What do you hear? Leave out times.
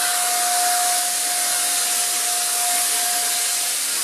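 Wagner 150 paint sprayer running and spraying screen paint onto a panel: a steady airy hiss with a steady motor whine, which drops out briefly a few times.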